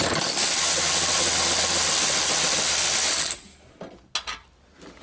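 Cordless electric ratchet running steadily for about three and a half seconds as it spins out an 11 mm hold-down bolt through a universal socket, then cutting off; a couple of light clicks follow as the loosened bolt is handled.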